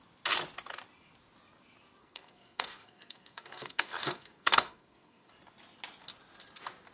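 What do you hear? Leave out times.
Roller blind being lowered by its metal bead chain: the chain rattles through the blind's pulley, with the blind shifting, in a series of short bursts with brief pauses between pulls.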